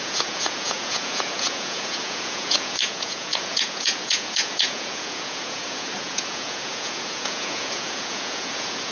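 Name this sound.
ink pad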